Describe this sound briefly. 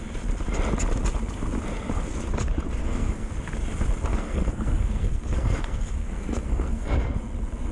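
Downhill mountain bike descending a wet dirt singletrack at speed: steady wind buffeting on the microphone over tyre rumble.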